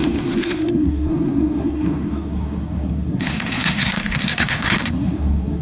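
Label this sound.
pipe bursting head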